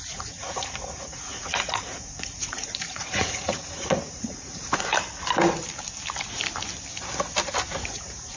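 A husky nosing and pushing a cardboard milk carton across a concrete floor: a scatter of short, sharp knocks and scrapes, the loudest about halfway through.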